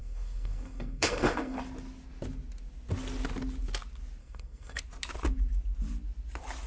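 Trading cards and their plastic sleeves being handled on a table: a handful of brief rustles and scrapes a second or two apart, with a light knock a little before three seconds in and another around five seconds in.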